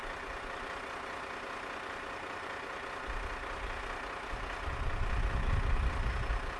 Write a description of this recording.
SU42 train after modernization standing on the platform. The recording comes from a sound walk around the Zawarcie district. Sound captured with ZOOM H1.